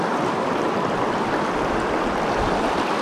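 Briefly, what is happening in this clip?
Shallow river running over a stony bed.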